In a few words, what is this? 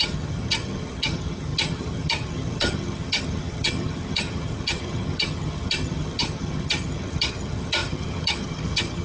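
ticking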